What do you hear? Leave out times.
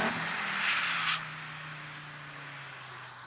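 Audi Coupé (Typ 81/85) engine accelerating hard.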